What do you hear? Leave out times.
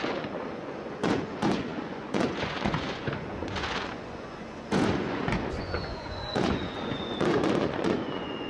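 Fireworks display: a rapid, irregular series of sharp bangs over dense crackling.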